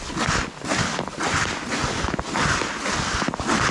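Boots walking on thin, frost-covered first ice, each step a short crunch at a steady walking pace of about one and a half steps a second.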